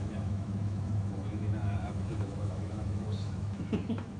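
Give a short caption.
Battered squid rings (calamari) frying in oil in a pan, a steady sizzle over a low steady hum.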